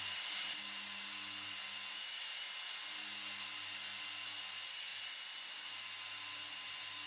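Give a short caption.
Wood being worked by rubbing or abrading, a steady scratchy hiss.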